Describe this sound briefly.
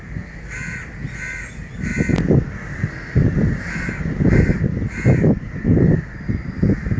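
A flock of house crows cawing, short calls coming in clusters of several at a time and overlapping through the whole stretch.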